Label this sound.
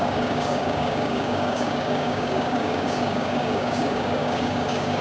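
hum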